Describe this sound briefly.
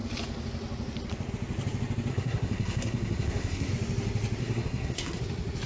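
Riding in a pedal-powered pedicab sidecar: a steady road rumble with motor traffic going by, louder at times.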